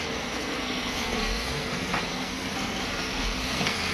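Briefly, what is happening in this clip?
Caterpillar 320B hydraulic excavator's diesel engine running steadily under the work of digging and swinging, its low rumble swelling and easing several times as the hydraulics take load, with a dump truck's diesel idling.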